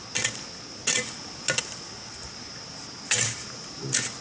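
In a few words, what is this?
tool strikes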